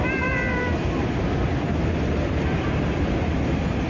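A toddler's short, high-pitched vocal squeal: a quick drop in pitch, then a held, slightly falling note lasting about a second. It sits over the steady low rumble of a moving walkway.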